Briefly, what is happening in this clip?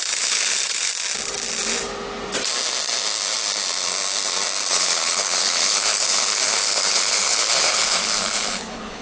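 Arc welding on a steel plate.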